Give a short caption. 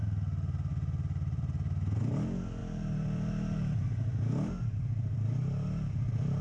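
Snowmobile engine running under way, its pitch rising and falling again and again as the throttle is opened and eased off.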